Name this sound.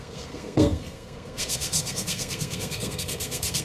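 cloth rubbing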